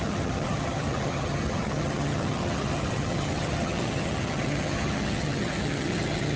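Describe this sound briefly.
Steady rushing of water at Kalambo Falls, a single-drop waterfall: an even wash of noise with a heavy, unsteady low end.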